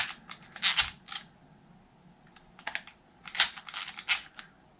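A cordless drill/driver run in several short bursts, a few tenths of a second each, as it drives the screws of an RC car's differential case.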